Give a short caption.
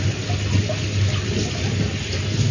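Water tap running.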